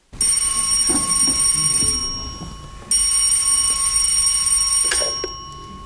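Telephone ringing twice, each ring lasting about two seconds with a short gap between; the second ring is cut off by a click near the end.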